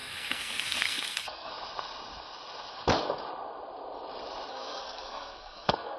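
Two gunshots from a hunter's long gun, fired at a wild boar in a reed bed, about three seconds apart; the first, about three seconds in, is the louder.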